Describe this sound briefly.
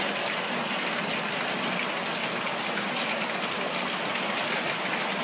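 Water sprinkling steadily from above onto seedling net pots of cocopeat and rice-husk charcoal, wetting the growing medium after sowing.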